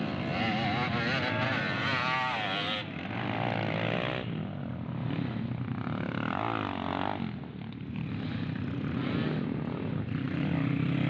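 Dirt bike engines racing on a dirt track, revving hard with the pitch rising and falling again and again.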